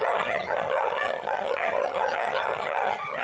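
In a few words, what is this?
dog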